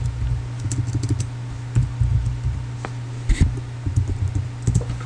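Typing on a computer keyboard: irregular key clicks over a steady low hum.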